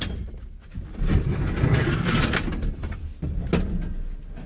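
A pickup's bench seat being wrestled and dragged out of a stripped cab. It scrapes and rubs against the floor and door frame for a couple of seconds, with a few knocks as it bumps the cab.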